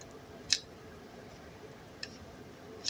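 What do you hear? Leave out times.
Small push-buttons on a Soviet vacuum fluorescent tube clock pressed over and over to set the time: faint, sharp clicks at irregular intervals, some in quick pairs.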